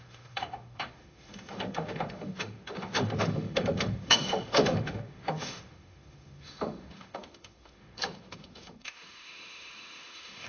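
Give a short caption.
Metal parts and hand tools clinking and clicking in quick runs as U-bolt brackets are fitted to a leaf-spring rear axle.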